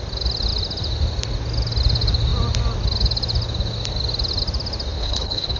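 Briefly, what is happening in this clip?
Fairly quiet, high-pitched animal chorus.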